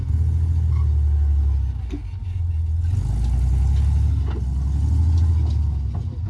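Vintage Jeep's engine pulling at low speed as it crawls up a rock ledge, the revs rising and easing a few times, with a few sharp knocks.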